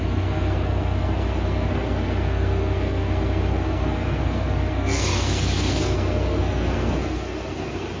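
EF81 electric locomotive moving off slowly with a steady low hum. About five seconds in comes a burst of compressed-air hiss lasting about a second. Near the end the hum drops away and the sound gets quieter.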